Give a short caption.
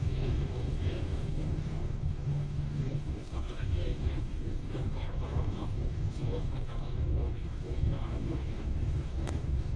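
A bus driving along the road, heard from inside the passenger cabin: a loud, steady low rumble of engine and road noise.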